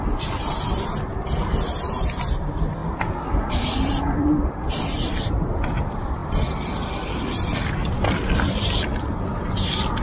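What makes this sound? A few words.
spray can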